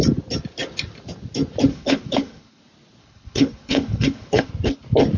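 Claw hammer lightly tapping at a staple and wire on a wooden fence post: a run of quick light taps, several a second, a pause about halfway, then another run.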